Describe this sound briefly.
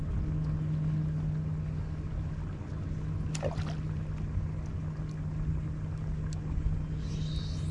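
Steady low hum of a bass boat's electric motor, running at one even pitch over a low rumble.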